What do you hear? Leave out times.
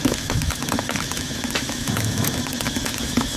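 Wood fire crackling in a metal stove: irregular sharp pops and snaps from burning wooden planks.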